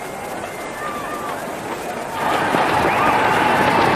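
Cricket stadium crowd murmuring, then swelling into a loud cheer about two and a half seconds in as the batsman hits a big shot.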